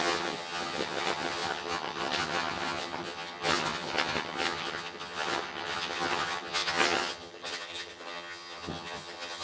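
Soil being sprinkled and spread by hand into a worm-breeding tank over soaked egg cartons and paper: a dense crackling patter like rain, easing off near the end.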